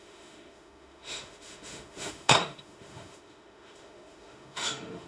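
A steel cooking pot being handled, clattering: a few light knocks, then one sharp clank nearly two and a half seconds in, and another short clatter about four and a half seconds in.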